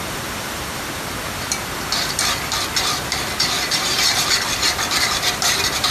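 Wire whisk beating milk pudding in a pot, its wires scraping and rubbing against the pot in quick repeated strokes. The strokes start about one and a half seconds in, after a faint steady hiss. The pudding is being whisked continuously as it heats and thickens, to keep it from lumping.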